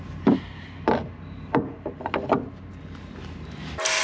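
A wooden drilling jig knocked into place against a fiberglass hull: several sharp wooden knocks and taps. Near the end, a loud high-pitched whine starts and stops abruptly, lasting about a second.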